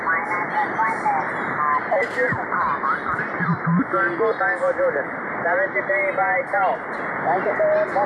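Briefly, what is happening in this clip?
Shortwave radio receiver hiss from an RTL-SDR clone dongle tuned across the 40-metre amateur band.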